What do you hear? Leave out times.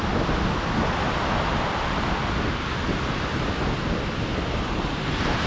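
Atlantic Ocean surf.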